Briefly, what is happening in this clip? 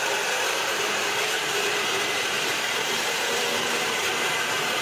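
Macroza handheld electric wall chaser milling a curved channel into perforated clay-block masonry, running steadily under load without a break.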